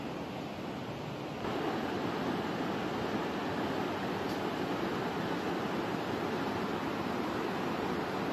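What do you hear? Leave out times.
Swollen, muddy river in flood, its water rushing steadily over rocks.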